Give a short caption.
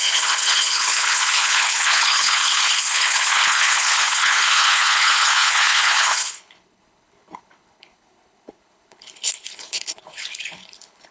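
Dry pasta shells poured from a box into a ceramic baking dish.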